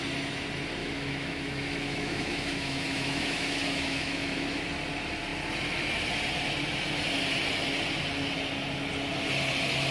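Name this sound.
truck engine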